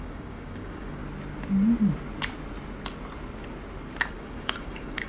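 Closed-mouth chewing of a chocolate-coated nut, with a few soft sharp mouth clicks. A short hummed "mm" rises and falls about one and a half seconds in.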